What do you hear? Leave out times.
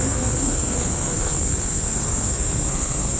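Steady high-pitched insect drone, one unbroken whine, with faint scattered ticks and rustles beneath it.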